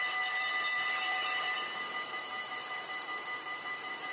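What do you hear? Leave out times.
Rails ringing with several steady high tones ahead of a train that is approaching out of sight.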